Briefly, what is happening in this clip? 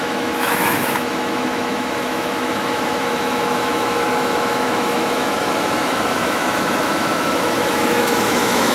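Quantum Scalar i6000 tape library's robotic picker travelling and turning while it runs its inventory scan of drives, magazines and tapes: a steady machine hum with motor whine, broken several times by short squeaks and clicks.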